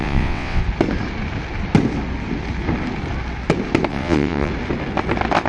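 Fireworks bursting: several sharp, separate bangs, then a dense run of quick crackling pops from about four and a half seconds in, over a steady background hiss.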